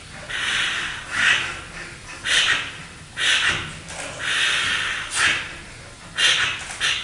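Several performers breathing loudly and rhythmically into brass pipe air instruments that inflate red balloons, with repeated breathy blows and sharp intakes about once a second and no clear pitch.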